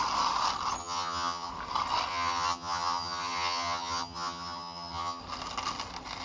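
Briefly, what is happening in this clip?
2-inch quad videotape being wound slowly by hand from one reel to another, giving continuous crackling and creaking with many small clicks and thin, high squeaks. The tape is water-damaged and moldy.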